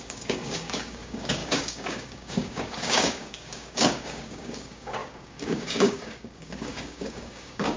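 Packing tape being peeled off a cardboard shipping box and the cardboard flaps pulled open, an irregular run of ripping, crackling and scraping with the loudest rip about two and a half seconds in.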